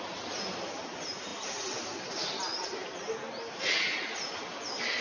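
Short, high chirps repeating about once a second, typical of a bird calling, over a steady outdoor background hiss. Two brief hissy bursts come about four and five seconds in, the first the loudest sound.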